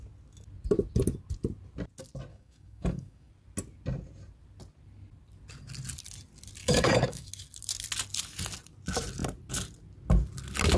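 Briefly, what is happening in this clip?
Dry onion skin being peeled and torn off in crackly, rustling bursts, with a kitchen knife cutting through onion and knocking on a wooden board in separate sharp strikes.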